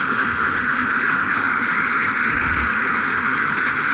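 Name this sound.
duck flock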